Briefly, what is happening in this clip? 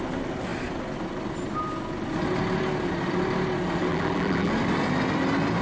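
Nissan Diesel Space Runner city bus's diesel engine, heard from inside the cabin. It runs steadily at idle.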